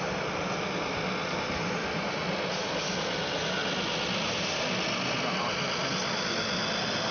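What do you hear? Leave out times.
A radio-controlled model truck's engine sound module playing a steady diesel truck engine sound as the truck drives slowly, pulling a low-loader with a model excavator aboard.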